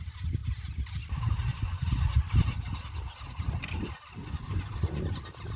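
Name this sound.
animal calls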